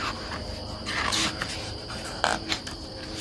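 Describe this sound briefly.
Crickets chirping steadily in a constant high trill.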